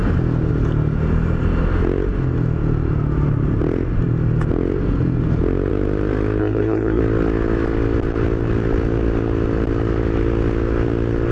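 Honda Click 125i scooter's 125 cc single-cylinder engine running through an aftermarket MT8 racing exhaust while riding, a loud, continuous exhaust note. About five and a half seconds in, a steady higher-pitched hum joins it and holds for about seven seconds.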